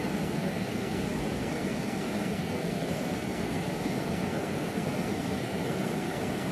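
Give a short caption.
Turbulent river water rushing out through the open sluice gates of a barrage: a steady, unbroken rush.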